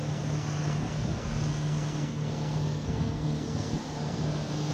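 Motorboat engine running steadily at cruising speed, a constant low drone, over the rushing hiss of water and spray along the hull.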